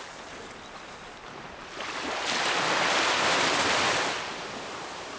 Sound effects > Human sounds and actions
MALLORCA BEACH 07
Recorded on a small beach on the south of the Island. Some waves and some sounds of the water hitting against rocks. People can be heard sometimes down the beach. Recorded with a Zoom H6 and compressed slightly
mallorca, beach, waves